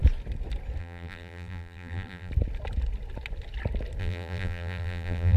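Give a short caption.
Water moving and bubbling, heard muffled underwater, over a steady low rumble with scattered small clicks.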